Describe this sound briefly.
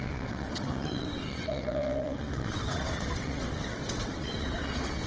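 Oriental magpie-robin bathing in a shallow clay bird bath, splashing and fluttering its wet wings in short bouts.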